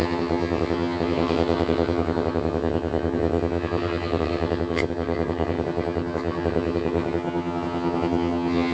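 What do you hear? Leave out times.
An engine running steadily and loudly.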